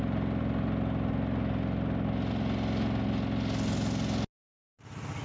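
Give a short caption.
A small motorboat's engine running steadily under way.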